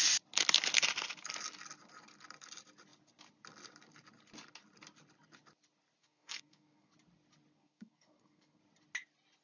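Chicken and vegetables sizzling in a wok, cut off suddenly under half a second in; then a flour tortilla rustling and scraping as it is laid and pressed flat in a dry frying pan, followed by soft handling as shredded cheese is scattered over it and a few sharp light taps.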